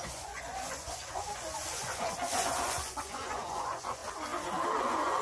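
A flock of hens clucking among themselves in an overlapping, continuous chatter, with one sharper, louder call near the end.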